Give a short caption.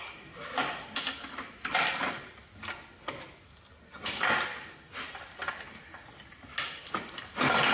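Irregular metal clicks and knocks as a hydraulic control valve and its hose fittings are handled and fitted into a garden tractor's dash.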